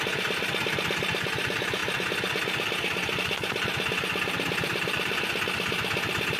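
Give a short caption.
Fishing boat's engine running steadily with a fast, even pulse.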